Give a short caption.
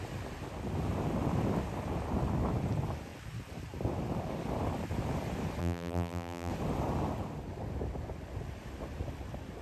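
Wind buffeting the microphone in irregular gusts, with water lapping underneath.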